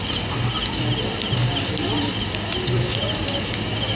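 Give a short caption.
Steady night chorus of insects, crickets chirring in a fine pulsing trill, over a low steady hum with a few faint clicks.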